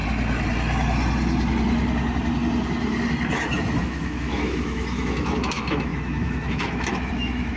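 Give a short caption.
Daewoo Solar 200W wheeled excavator's diesel engine running steadily under working load, its pitch rising and falling as the machine digs and swings.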